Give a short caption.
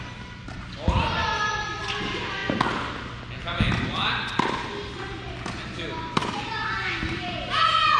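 Tennis balls struck by rackets and bouncing on an indoor hard court.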